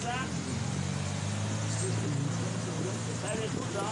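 A motor vehicle's engine runs as a low, steady hum that swells slightly midway. A man's voice comes in short snatches at the start and near the end.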